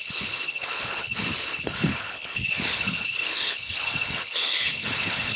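Cicadas buzzing in a steady, high chorus. Soft thuds recur about twice a second underneath, and there is one sharp click about one and a half seconds in.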